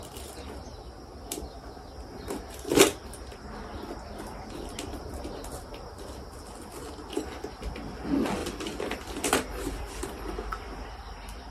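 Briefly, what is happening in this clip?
Knife cutting and prying at the seams of a durian's spiky husk.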